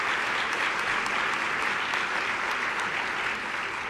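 Large audience applauding steadily, the applause starting to fade near the end.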